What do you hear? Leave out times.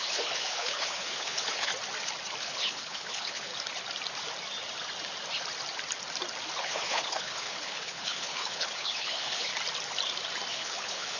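Steady rushing hiss of outdoor ambience on the nest camera's microphone, with brief high chirps now and then.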